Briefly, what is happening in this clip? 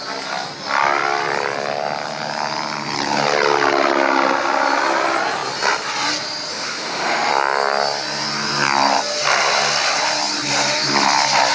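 Thunder Tiger Raptor E700 electric RC helicopter in 3D aerobatic flight: the motor whine and main rotor blades buzzing and whooshing, pitch rising and falling as it swoops back and forth.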